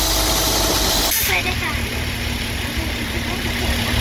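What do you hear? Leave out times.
Locomotive-hauled passenger train passing at low speed, its coaches running by with a steady low rumble of wheels on the rails and a few steady tones.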